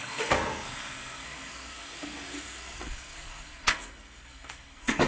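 Steady hiss with a few sharp knocks and clicks: one about half a second in, one near four seconds, and two close together near the end.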